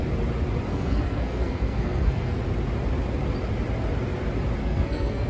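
Steady low rumble of a DC Metro railcar running along the track, heard from inside the car, with a few faint, brief high squeaks.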